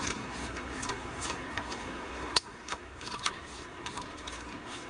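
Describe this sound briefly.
Light metallic clicking and clinking as a nut is spun by hand onto the threaded rod of a bearing puller.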